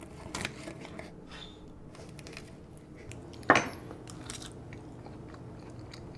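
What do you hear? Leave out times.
Close-up chewing and crunching of food, with wet mouth clicks.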